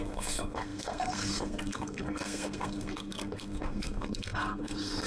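Close-up biting and chewing of air-fried, crispy spiced chicken drumstick bones: a run of many sharp crunches and clicks, over a faint steady hum.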